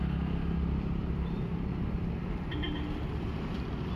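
Street traffic: a bus's diesel engine runs with a steady low hum that fades over the first couple of seconds as the bus pulls away, while scooters pass close by. A brief high squeak comes near three seconds in.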